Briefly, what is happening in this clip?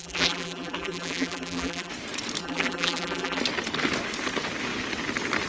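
Mountain bike riding down a dirt and rock trail: tyres rolling and crunching over the ground, with the bike rattling and clicking over bumps. The steady rush breaks off in a few brief lulls.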